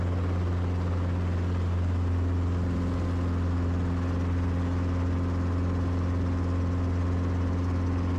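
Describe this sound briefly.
Scattered clicks and light knocks.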